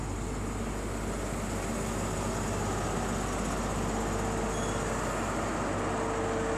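Class 43 HST diesel power car running steadily with a deep, even hum as it moves slowly along the platform. A thin steady whine joins about three and a half seconds in.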